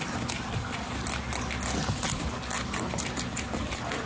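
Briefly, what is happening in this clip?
Guinea pigs chewing hay and fresh greens and rustling through the hay: faint, rapid crunching clicks.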